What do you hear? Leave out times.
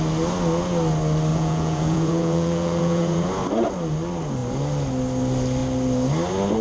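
Yamaha SuperJet stand-up jet ski engine running hard under throttle, its pitch rising and falling again and again as the throttle is worked.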